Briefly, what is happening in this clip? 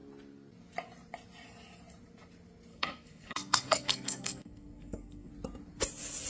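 Fillet knife scraping and cutting through a largemouth bass: bursts of rasping scrapes and clicks.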